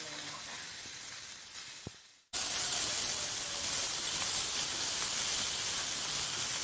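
Marinated snakehead fish pieces frying in hot oil in a pan, a steady sizzle. It drops out briefly near two and a half seconds in, then comes back much louder and hissier.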